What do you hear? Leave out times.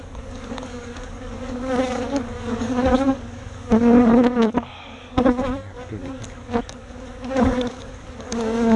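Honey bees buzzing around the microphone: a steady hum of many bees.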